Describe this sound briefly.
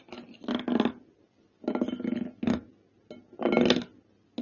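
Spatula stirring a runny glue slime mixture with foam beads in a glass bowl, in four separate wet strokes that scrape against the glass.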